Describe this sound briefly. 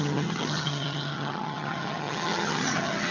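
A pack of GT3 race cars passing one after another at racing speed. Each engine note falls in pitch as the car goes by, in a long overlapping stream.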